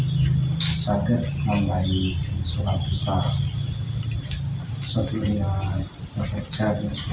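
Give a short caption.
Crickets chirping.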